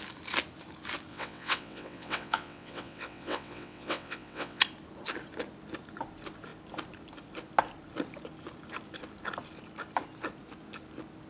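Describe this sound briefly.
Close-up eating sounds: chewing and biting.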